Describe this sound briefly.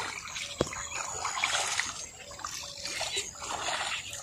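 Shallow pond water splashing and trickling at a low level, with a few sharp clicks.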